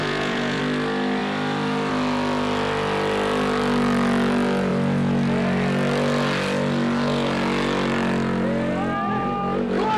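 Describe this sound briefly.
A car's engine held at high, steady revs through a long burnout, the spinning tyres squealing in wavering tones above it.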